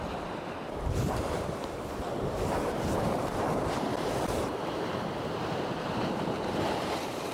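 Sea swell breaking and washing on the shore, with wind buffeting the microphone; the gusts are heaviest from about a half to four and a half seconds in.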